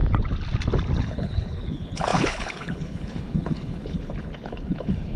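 Wind buffeting the microphone over shallow water lapping, with scattered small knocks and a brief louder rush of noise about two seconds in.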